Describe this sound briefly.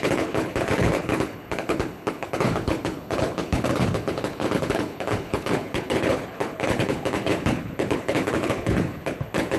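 Aerial fireworks shells bursting in rapid succession, many sharp bangs overlapping one another.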